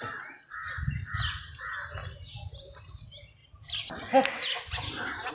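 Birds calling outdoors: a run of about five short chirps in the first two seconds, with a low rumble underneath and another brief pitched call about four and a half seconds in.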